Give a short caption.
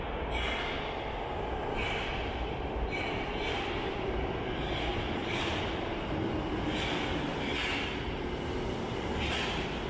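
Tokyo Metro 02 series subway train arriving and braking into the platform: a steady low rumble.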